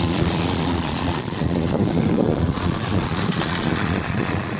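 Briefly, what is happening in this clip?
Automated side-loader garbage truck running at the curb, its hydraulic arm lifting and emptying a trash cart, with a few brief knocks from the arm and cart.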